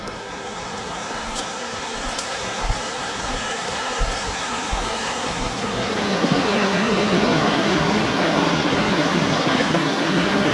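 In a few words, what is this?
river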